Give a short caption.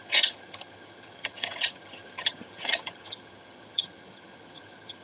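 Metal clicks of a key turning in an antique mortise lock, its levers and bolt snapping over.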